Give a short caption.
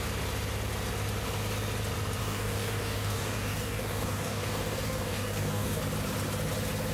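A John Deere 2155 tractor's three-cylinder diesel engine runs at a steady working speed, driving a New Holland 271 square baler through its PTO as the baler picks up and bales hay, its machinery clattering under the engine note.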